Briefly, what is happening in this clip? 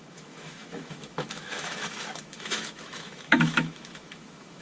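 Plastic bag crinkling and rustling as shower head parts are handled.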